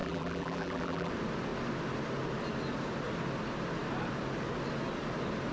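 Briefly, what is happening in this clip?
Steady, unchanging drone of a ship's machinery, a dense hum with a few faint steady low tones in it.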